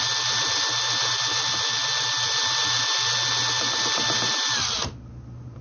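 Cordless drill running steadily with a small bit, drilling into the head of a stripped laptop screw. It stops about four and a half seconds in, then runs again briefly near the end.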